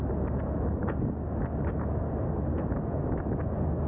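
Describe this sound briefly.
Steady low rumble of a 2022 Subaru WRX driving at speed, heard through wind rushing over the mic of a camera pole-mounted on the car, with short scratchy gusts of wind buffeting several times.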